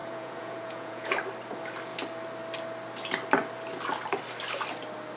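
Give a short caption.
Water splashing and dripping in a run of small irregular splashes, from a sponge being dipped and squeezed in the potter's throwing water, over the steady faint hum of the electric pottery wheel's motor.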